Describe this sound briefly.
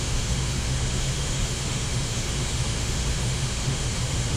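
Shrimp deep-frying in an electric deep fryer: the hot oil sizzles steadily, over a constant low hum.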